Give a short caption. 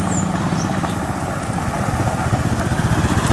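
Road traffic passing close.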